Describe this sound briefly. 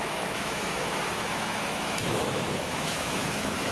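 Steady, loud rushing of a film set's artificial storm: water spraying and pouring from rain rigs, with wind noise.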